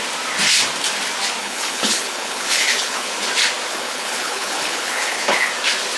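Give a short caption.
Large seer fish being set down and shifted on crushed ice in an insulated box.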